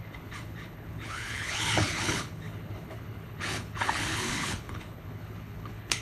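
Cordless drill run in two short bursts about a second apart, its motor spinning up and winding down each time, then a single sharp click near the end.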